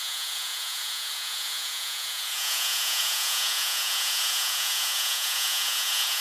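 BernzOmatic TS8000 hand torch on a propane cylinder, its flame hissing steadily as it heats the tip of a steel file. The hiss grows louder about two and a half seconds in and again near the end.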